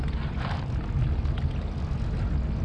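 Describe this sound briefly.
Boat engine idling: a steady low rumble.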